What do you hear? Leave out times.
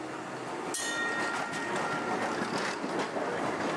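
Vintage Rotterdam tram and trailer passing close on street track.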